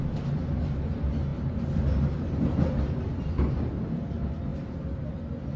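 Steady rumble of a passenger train car running, heard from inside the car, with a faint steady hum over it.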